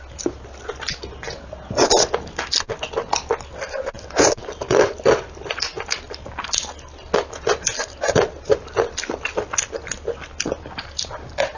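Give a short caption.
Close-up eating sounds: slurping wide starch noodles out of hot and sour broth and chewing them, with many short wet clicks and a few longer, louder slurps.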